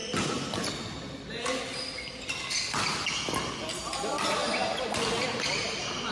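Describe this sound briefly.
Badminton rackets striking a shuttlecock in repeated sharp clicks, with players' footsteps, echoing in a large indoor hall over indistinct voices.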